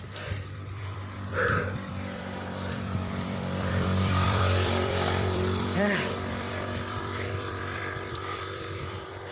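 A motor vehicle engine running steadily, growing louder to a peak about four seconds in and then fading: a vehicle passing by.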